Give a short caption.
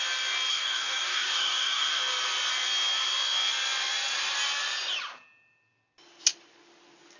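Circular saw running through a lengthwise cut along a wooden board.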